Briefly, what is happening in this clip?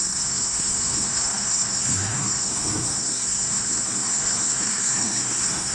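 Toyota Landcruiser 80 Series 4.2-litre turbo-diesel engine working at low revs, rising and falling as it crawls over deep ruts on a climb that it struggles with. A steady, loud insect drone sits high above it.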